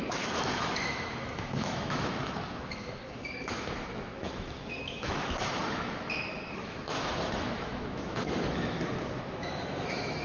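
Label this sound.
badminton rally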